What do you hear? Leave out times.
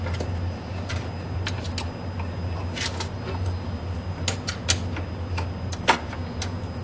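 Irregular clicks and rattles of plastic hold-down clamps and their screws being loosened and slid along aluminium T-tracks on a CNC wasteboard, over a steady low hum.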